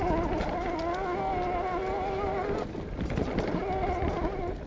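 Mountain bike disc brakes howling under braking, a wavering moaning tone held for almost three seconds, released briefly, then held again for about a second and a half, over the rumble of tyres on the trail.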